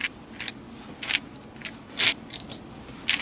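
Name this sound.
toy bricks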